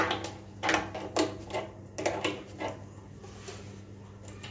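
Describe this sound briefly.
Irregular metallic clicks, clinks and rattles as the overlock sewing machine's electric drive motor is worked loose from its mounting bracket under the table and handled.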